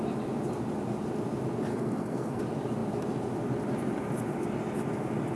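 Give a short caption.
Airliner cabin noise in flight: a steady, even rush of engine and airflow noise.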